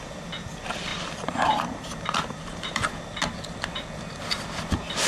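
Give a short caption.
Scattered small clicks and light handling noises as fingers work the rotary control knob and switch of an electric blanket controller, with a few soft rustles.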